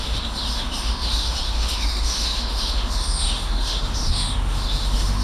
Lewes, UK - Starling Roost
A mixture of Starlings and House Sparrows can be heard in several bushes along this path chattering away as the sun starts to set. On one side of the path is the River Ouse and the other a Tesco car park.
Tascam DR-05 with wind muff wedged into bushes. Can also hear traffic on the A2029 Phoenix Causeway and a number of people walking by.
15 February 2017, 17:05